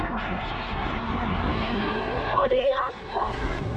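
Water rushing and splashing as a child slides down a plastic water slide and shoots out into the water. A child's high voice cries out briefly a little past halfway.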